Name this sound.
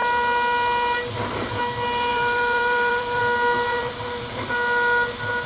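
CNC router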